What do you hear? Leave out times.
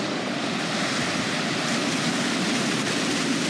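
Ocean surf breaking and washing toward the shore.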